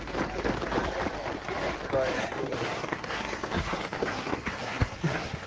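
Several people talking over one another and laughing loudly, with some clapping mixed in.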